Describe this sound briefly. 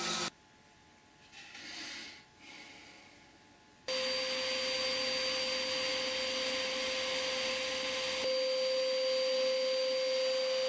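An Einhell bandsaw running steadily as it cuts a glued-up wooden guitar body blank.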